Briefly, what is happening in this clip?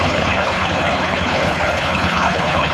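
Diesel engine of a Sonalika DI 750 tractor running steadily as it pulls a heavily loaded straw trolley through a soft, muddy field.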